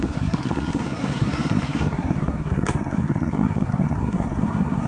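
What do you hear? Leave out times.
Walk-behind tractor's small engine running steadily.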